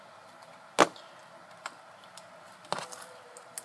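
Homemade clear-glue slime being squished by hand, with two sharp pops about two seconds apart, the first the loudest, and a few faint ticks between.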